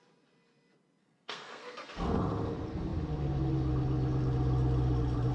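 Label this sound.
car engine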